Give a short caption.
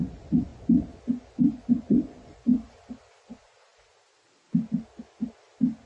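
Dry-erase marker writing on a whiteboard: faint, short, dull strokes in quick irregular runs.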